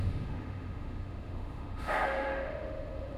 德林寺, Luzhu Dist., Taoyuan City - In the temple
In the temple, traffic sound, firecracker, Bells, drum
Luzhu District, Taoyuan City, Taiwan